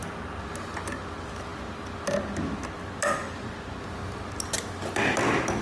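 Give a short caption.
Small scattered clicks and taps of pliers and a metal hose clamp being worked onto the silicone water hose of a glass CO2 laser tube.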